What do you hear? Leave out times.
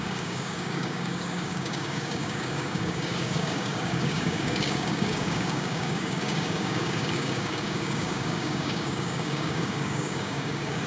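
Steady low engine rumble under a constant hiss, with no distinct events.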